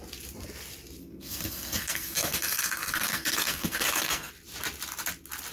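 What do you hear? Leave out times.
Packaging being unwrapped by hand: wrapping torn and crinkled in uneven rustling bursts with sharp crackles and short pauses.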